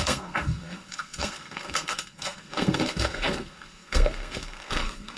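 A string of irregular knocks, clicks and crunches, several a second at times, the loudest just after the start.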